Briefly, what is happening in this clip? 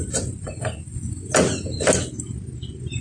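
Light metallic clicks of a wrench working the bolt on a motorcycle kick-start lever.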